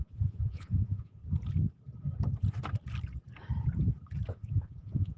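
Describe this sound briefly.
Lake water lapping and trickling against the hull of a small wooden boat.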